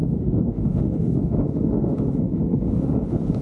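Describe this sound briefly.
Wind buffeting a helmet-mounted camera's microphone while skiing downhill, a loud low rumble with the hiss of skis on packed snow and a couple of sharp clicks.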